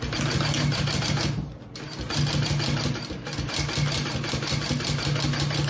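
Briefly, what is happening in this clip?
Kingmax GC0302 industrial walking-foot sewing machine stitching piping onto a vinyl bag flap: a steady motor hum with rapid needle strokes.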